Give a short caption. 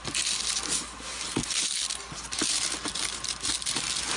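Cardboard shoebox and tissue-paper wrapping handled as sneakers are unboxed: irregular rustling and crinkling, with a few sharp taps and knocks of cardboard.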